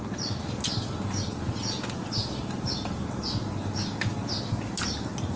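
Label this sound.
animal chirp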